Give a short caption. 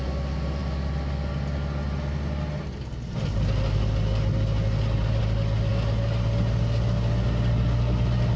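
Motor vehicle running: a steady low engine hum with a whine that slowly rises in pitch.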